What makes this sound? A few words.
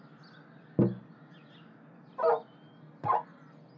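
cat paw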